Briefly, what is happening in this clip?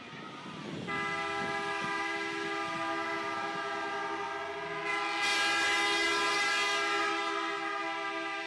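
School buses running, a steady engine rumble.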